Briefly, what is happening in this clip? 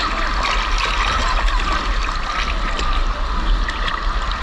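Sea water splashing and lapping around a surfboard as the rider paddles by hand, with many small splashes over a constant low rumble.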